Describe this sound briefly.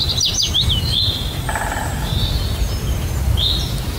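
Several songbirds calling and singing over a steady low forest rumble.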